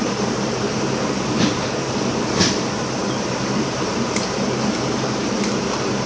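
Steady low mechanical hum, with a few light, sharp clicks of a metal spoon against a yogurt cup. The clearest click comes near the middle.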